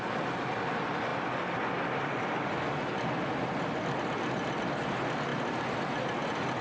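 Steady, even machine noise from a stainless steel spoon processing machine running.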